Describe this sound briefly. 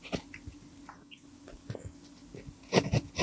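Pentel PG5 mechanical pencil with an mpingo wood barrel writing cursive on lined paper: the lead scratches in quick strokes, grouped word by word, with short pauses between words.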